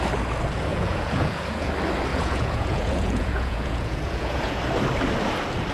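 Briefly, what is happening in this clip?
Wind rumbling on the microphone over sea water sloshing and kayak paddle strokes in the water.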